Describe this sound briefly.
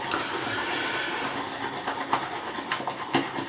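Badger-hair shaving brush whipping lather in a hard plastic shaving bowl: a steady wet swishing and rubbing.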